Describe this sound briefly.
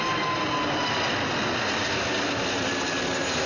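Twin-engine jet airliner climbing out after take-off.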